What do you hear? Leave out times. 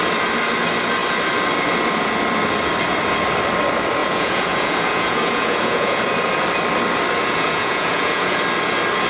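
Heavy plate rolling machine running as it bends a thick steel plate into a cylinder: a steady mechanical drone with a constant high whine.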